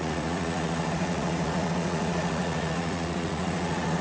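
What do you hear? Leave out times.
Steady electrical and mechanical hum of a powered-up Mazak VCN530C-II vertical machining centre.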